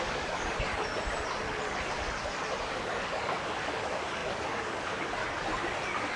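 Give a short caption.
Outdoor nature ambience: a steady, even rushing noise with a few brief, faint bird chirps scattered through it.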